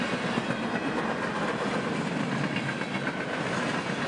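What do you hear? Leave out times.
Freight train cars rolling steadily past up close: a continuous loud rumble and rattle of steel wheels on rail.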